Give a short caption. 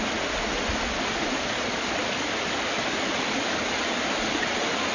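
Waimoku Falls' water plunging onto the rocks and running down the shallow stream below it: a steady, even rush.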